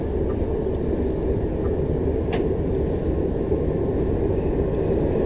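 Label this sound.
truck engine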